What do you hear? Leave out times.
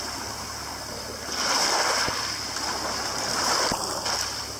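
Small waves lapping on a shingle beach.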